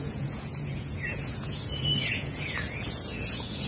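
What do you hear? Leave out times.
Steady high-pitched insect chirring, with a few short bird chirps scattered through it.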